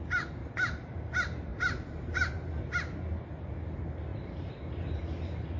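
American crows cawing: six caws about half a second apart, stopping about three seconds in.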